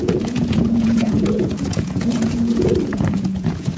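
Tippler pigeons cooing, low held coos overlapping one another, the longest starting about half a second in, over a steady scatter of sharp taps from the flock pecking grain off the loft floor.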